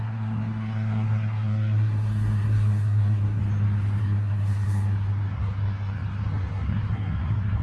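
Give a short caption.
A vehicle running.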